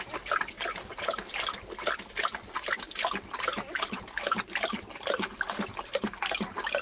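Kangal dog lapping milk from a bowl: a quick, uneven run of wet laps and slurps, several a second.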